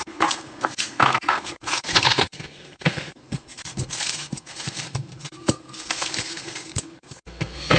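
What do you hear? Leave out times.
Restocking handling sounds.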